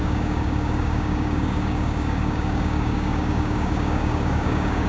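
Sherp amphibious ATV's diesel engine idling steadily, a constant even hum.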